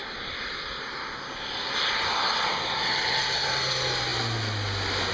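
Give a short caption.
Thrush 510 turboprop crop-duster flying past low, its engine and propeller drone growing louder as it closes in.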